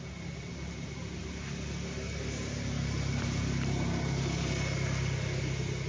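Motor vehicle engine passing by. Its low rumble grows louder to a peak about two-thirds of the way through, then eases off.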